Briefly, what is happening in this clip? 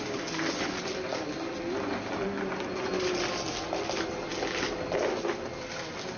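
Vacmaster upright vacuum cleaner running over carpet. Its motor hum wavers in pitch with each push and pull stroke, and small debris bits crackle and click as they are sucked up.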